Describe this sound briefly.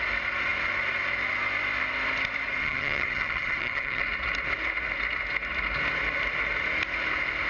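Dirt-track race car engine running hard at racing speed, heard from inside the cockpit: loud and unbroken, its pitch rising and falling slightly.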